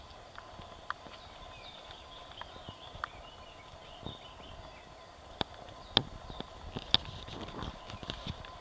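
Footsteps on a dirt forest path: irregular crunches and clicks, with a few sharper taps in the second half.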